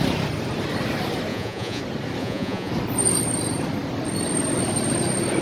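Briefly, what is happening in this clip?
Busy street traffic.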